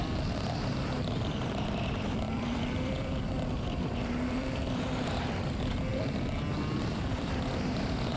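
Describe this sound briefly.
Honda Varadero 125's small V-twin engine running under way, its pitch climbing and dropping back several times as the rider accelerates and eases off, over a steady rush of wind noise on the microphone.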